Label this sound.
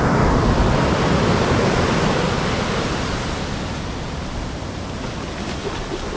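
ocean waves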